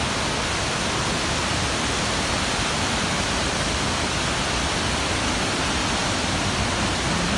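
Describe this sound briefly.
Upper Mesa Falls, a wide waterfall on Henry's Fork, rushing steadily: an even wash of falling water that does not change.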